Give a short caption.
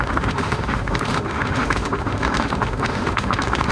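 Vegetable soup boiling in a glass pot: a steady, dense bubbling and crackling, with a ladle being stirred through the vegetables and broth.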